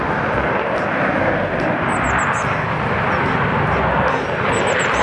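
Fighter jet taking off, its engines at takeoff power: a loud, steady jet roar as it lifts off the runway.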